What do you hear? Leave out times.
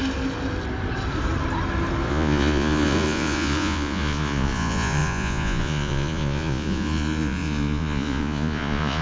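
Race car engines running on a track, several engine notes rising and falling together as cars accelerate, shift and lift off, over a steady rumble.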